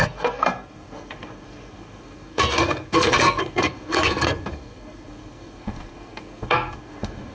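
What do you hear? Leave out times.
Dishes and utensils knocking and clinking as they are handled.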